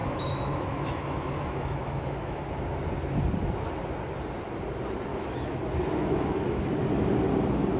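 MTR M-Train subway car running, heard from inside the car: a steady rumble of wheels on rails and running gear, growing louder about five and a half seconds in.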